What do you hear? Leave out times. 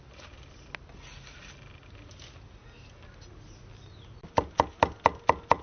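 Cleaver blade knocking on a wooden chopping board as it cuts vegetables.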